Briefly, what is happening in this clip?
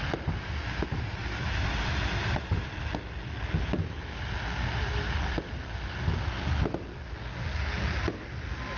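Aerial fireworks going off.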